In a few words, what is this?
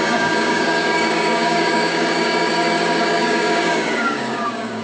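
vacuum cleaner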